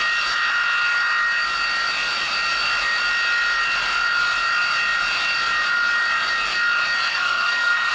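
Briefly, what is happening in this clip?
Jet engine of a CSX rail jet snowblower running steadily: a constant high-pitched turbine whine with several tones over a rushing blast, blowing snow off the track.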